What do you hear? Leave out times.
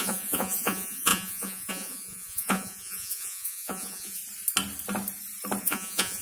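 Cashews and almonds frying in ghee in a kadai, sizzling, while a spatula stirs them with quick, irregular clicks and scrapes against the pan.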